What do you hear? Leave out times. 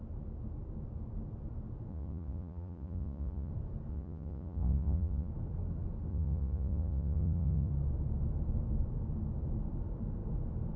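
Steady low road and tyre rumble with engine drone inside the cabin of a Mercedes-Benz W212 E-Class cruising at highway speed.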